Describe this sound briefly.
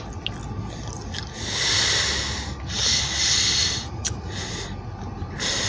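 A person breathing close to the microphone.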